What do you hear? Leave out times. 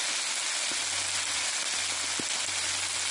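Rain falling on wet leaf litter: a steady hiss with scattered louder drops ticking on the leaves.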